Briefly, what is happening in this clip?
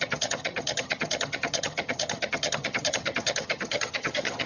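Twin-cylinder Meccano Stirling engine running steadily, giving a fast, even clatter of ticks as its displacers land at each end of their travel.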